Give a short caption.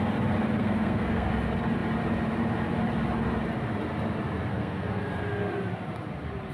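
Tour bus engine and road noise heard inside the passenger cabin.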